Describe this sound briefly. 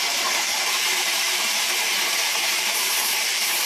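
Large sawmill band saw running and cutting lengthwise through an okan log slab: a steady, loud noise of the blade through the timber, its tone shifting a few times as the feed goes on.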